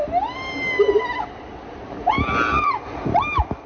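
Three high-pitched, drawn-out vocal cries. The first rises and then holds; the next two arch up and down, and the sound cuts off abruptly at the last one.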